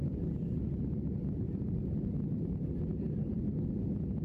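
Airbus A320 cabin noise in the climb after takeoff: the jet engines and rushing air make a loud, steady low rumble, heard from inside the cabin.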